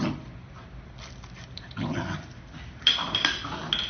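A corgi making short, rough play growls in three bursts while it runs about in zoomies, the last burst about three seconds in with a brief high squeak.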